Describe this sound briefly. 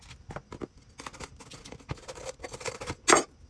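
A knife cutting bell peppers on a wooden cutting board, with scattered sharp knocks.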